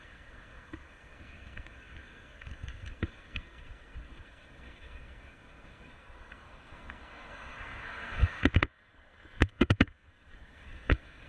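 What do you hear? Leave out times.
Wind rumble and hiss on a bicycle-mounted action camera while riding.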